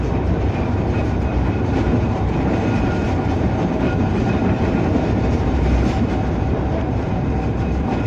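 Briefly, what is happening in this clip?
Blackpool heritage tram no. 715 running, heard from inside the passenger saloon: a steady rumble of wheels on the rails, a faint steady whine above it, and occasional clicks.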